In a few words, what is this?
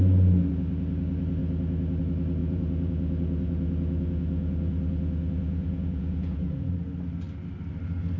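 truck exhaust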